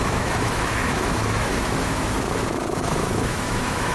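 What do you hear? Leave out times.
Domestic cat purring steadily, close to the microphone.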